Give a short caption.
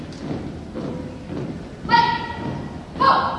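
Drill team marching in step on a hardwood gym floor.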